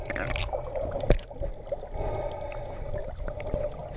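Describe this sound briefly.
Water sloshing and splashing around a snorkeler swimming at the surface.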